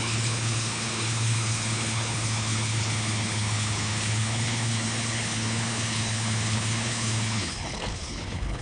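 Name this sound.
tractor engine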